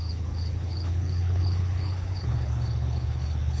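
Insects chirping in an even pulse, about three chirps a second, over a louder low rumble that steps up in pitch about halfway through.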